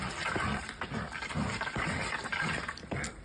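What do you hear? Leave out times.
Irregular footsteps and scuffs on a concrete pavement, with a small dog scampering close by.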